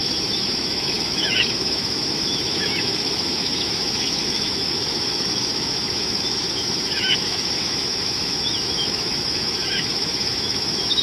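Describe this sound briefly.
Steady, high-pitched insect chorus droning without a break.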